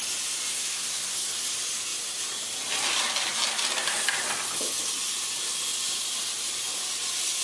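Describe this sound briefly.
Steady high-pitched hiss.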